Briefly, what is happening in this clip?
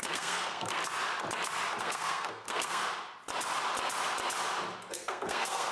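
Pneumatic brad nailer driving brads to fasten glued wood strips to a plywood panel. Many sharp shots sound over stretches of air hiss.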